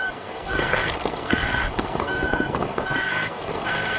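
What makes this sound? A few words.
reversing beeper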